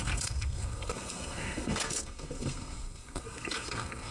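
Honda Odyssey FL250's two-stroke single-cylinder engine idling as a low, steady rumble, with a few sharp clicks over it, the loudest about two seconds in.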